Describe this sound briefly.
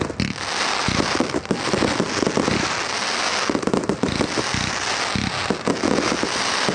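Dense fireworks barrage.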